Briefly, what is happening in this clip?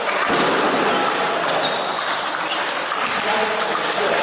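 Table tennis balls clicking off the table and bats in rallies, several tables at once, over a steady background of people's voices.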